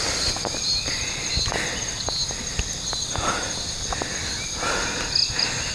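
A steady high-pitched insect chorus, several shrill tones held without a break, with the soft scuffs and ticks of footsteps on a stony dirt track.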